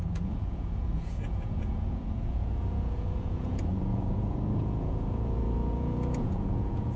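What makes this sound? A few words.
car engine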